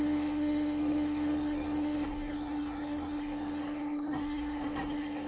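Hydraulic press motor and pump running with a steady hum. It drops a little quieter a little over one and a half seconds in and carries on evenly as the ram comes down.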